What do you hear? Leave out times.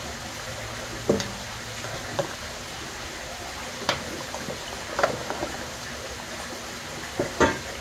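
Cooking sounds.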